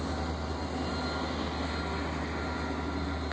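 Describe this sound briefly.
Freight train hauled by diesel locomotives (a GE Evolution-series unit and EMD SD40-2s) passing close by: engines running with a steady low drone under the rolling rumble of wheels on rail.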